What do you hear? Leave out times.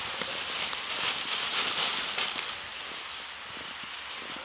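Crunching snow underfoot.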